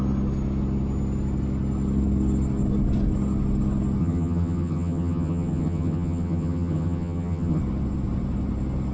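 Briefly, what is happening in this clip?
Kenworth W900 semi truck's diesel engine running steadily at cruising speed, heard from inside the cab.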